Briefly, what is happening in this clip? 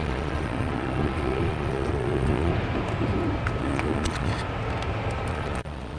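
Birds calling with low, wavering calls over a steady low rumble.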